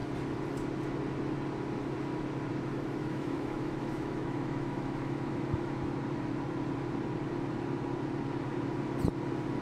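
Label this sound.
cutlery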